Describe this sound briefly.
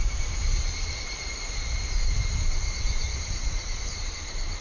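A steady high-pitched insect chorus.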